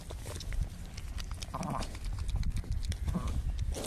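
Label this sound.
sheep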